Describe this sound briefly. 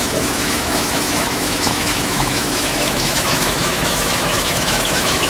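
Tap water running steadily in a stainless steel kitchen sink, splashing over strawberries being rinsed in a colander.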